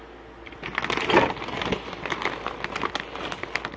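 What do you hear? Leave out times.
A clear plastic bag full of plush toys crinkling and rustling as it is handled and shifted.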